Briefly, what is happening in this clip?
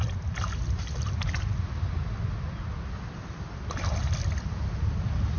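A cast net being hauled in through shallow water, splashing and sloshing in short bursts as the net and the tilapia caught in it are dragged toward the bank, over a steady low rumble.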